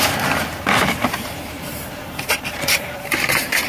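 Light handling noise: a few short clicks and scrapes of objects being picked up and moved, the loudest about a second in and several more near the end.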